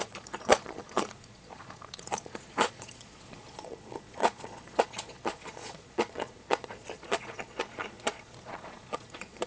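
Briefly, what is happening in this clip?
Close-up chewing of chilled tofu with kimchi and soft-boiled egg: irregular wet mouth clicks and crunches, one after another.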